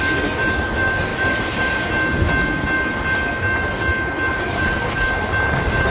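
Double-stack intermodal container train rolling through a grade crossing: a steady rumble of well cars on the rails, with a steady high-pitched tone over it and a short burst of hiss near the end.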